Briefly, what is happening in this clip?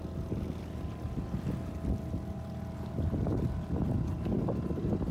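Boat motor running steadily, pushing a folding boat across the water, with wind gusting on the microphone.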